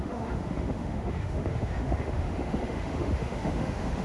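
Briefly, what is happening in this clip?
Ocean surf breaking and washing up the shore, a steady loud rush of water, with wind buffeting the microphone.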